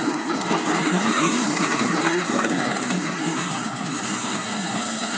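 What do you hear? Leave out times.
A shrimp boat's engine running as the unmanned boat motors close past, with water churning in its wake, heard through a television speaker.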